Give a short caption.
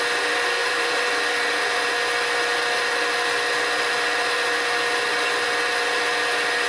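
Excello vertical milling machine's spindle running with a small end mill taking light finishing passes on a tool-steel part: a steady whine that holds one pitch throughout.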